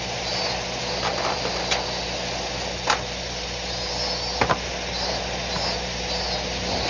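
Steady background hum and hiss, with faint short high chirps repeating and a few sharp clicks, the loudest a quick pair about four seconds in.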